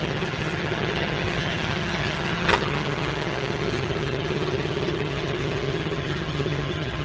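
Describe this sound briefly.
Re-powered John Deere tractor engine running at a steady idle.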